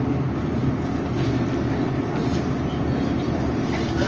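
Steady low rumble of a restaurant extraction fan drawing smoke from a tabletop yakiniku grill.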